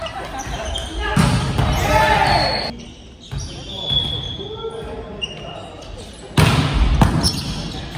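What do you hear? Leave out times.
Indoor volleyball rallies: the ball is struck and hits the floor with sharp slaps, and players shout calls, all echoing in a large gym. Short high squeaks, likely shoes on the court floor, come through between the hits.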